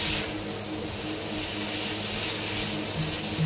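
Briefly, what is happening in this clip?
Beef cubes sizzling with spice paste and sweet soy sauce in a nonstick wok as they are stirred with a spatula.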